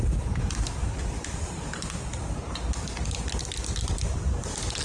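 Thin plastic water bottle crinkling and crackling as it buckles in while being chugged, a quick irregular run of sharp clicks, over low wind rumble on the microphone.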